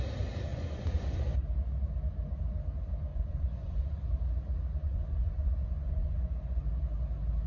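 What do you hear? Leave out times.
Diesel-hauled freight train rumbling steadily.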